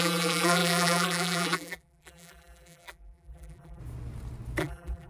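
Cordless drill spinning a 1.25-inch hole saw through the plastic wall of a dry well: a steady motor whine under load that stops abruptly about two seconds in. A light knock follows near the end.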